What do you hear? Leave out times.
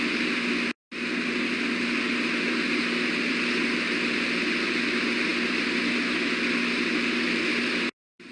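Steady rushing background noise on an outdoor webcam microphone.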